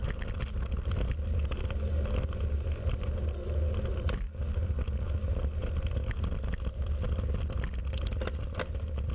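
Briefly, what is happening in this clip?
Steady low rumble of wind buffeting and tyre vibration picked up by a handlebar-mounted camera on a mountain bike riding a dirt track, with light rattling from the bike over bumps.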